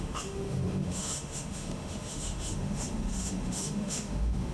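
Pencil sketching on drawing paper: a string of short, faint scratchy strokes as the outline of a figure is drawn.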